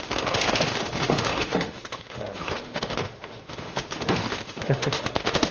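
Caged doves flapping and scrambling as a hand reaches in to catch one: wingbeats and rustling with irregular knocks and rattles against the wire-mesh cage.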